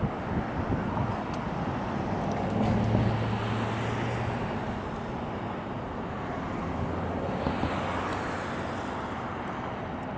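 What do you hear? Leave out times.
Steady road traffic running past.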